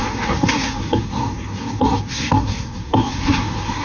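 Pencil scratching on paper in a handful of short, faint hatching strokes, sketching shadows onto a drawing.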